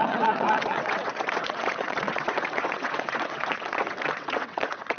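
Outdoor audience applauding, a dense patter of many hands clapping that stops abruptly near the end, with a few voices mixed in at the start.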